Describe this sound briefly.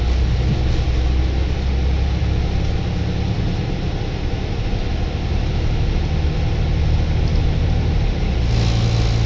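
Volvo B9TL double-decker bus under way, heard from inside the upper deck. The diesel engine runs as the bus drives, its note changing a few times, together with road and tyre rumble.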